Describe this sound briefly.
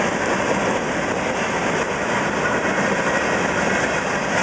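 CSX freight train of phosphate hopper cars rolling past over a grade crossing.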